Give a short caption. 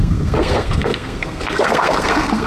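Wind buffeting the microphone over water sloshing against plastic kayak hulls, with a few sharp knocks of gear on a hull.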